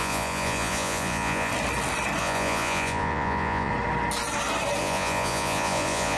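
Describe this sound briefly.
An angle grinder grinds a steel bar clamped in a vise, with two short dips in pressure. After an abrupt cut, a belt grinder runs with a steady hum and whine. The high hiss of steel pressed against the belt comes and goes in passes, breaking off briefly between them.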